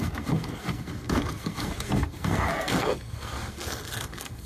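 Hard plastic parts scraping and clicking as the portable air conditioner's exhaust hose connector is handled and pushed into place, with a couple of louder scrapes about halfway through.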